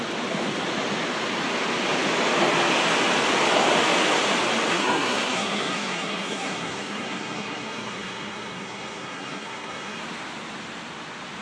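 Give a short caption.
A passenger train hauled by a BLS Re 425 electric locomotive passes at speed, with the rushing rumble of its wheels on the rails.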